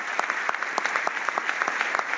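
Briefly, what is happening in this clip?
Large audience applauding without a break: a dense, even patter of many hands clapping.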